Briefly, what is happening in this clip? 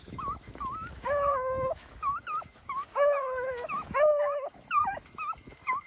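Beagles baying on a rabbit's trail.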